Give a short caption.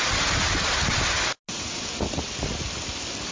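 Heavy rain pouring down in a violent storm, with gusty low rumbles of wind on the microphone.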